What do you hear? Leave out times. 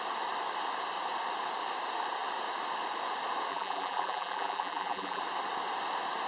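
Steady rush of flowing river water.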